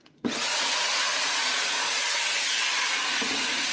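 Dyson cordless handheld vacuum cleaner, fitted with a crevice tool, switching on about half a second in. Its motor spins up with a high whine that climbs quickly and then holds steady over a loud rush of air.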